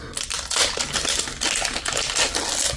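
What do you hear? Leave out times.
Foil-wrapped Magic: The Gathering collector booster pack crinkling in the hands, with irregular sharp crackles as the wrapper is handled and pulled open at its seam.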